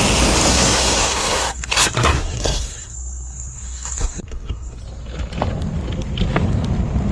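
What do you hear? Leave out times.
Shark Wheel skateboard wheels rolling over asphalt: a steady road rumble and hiss, with wind on the microphone.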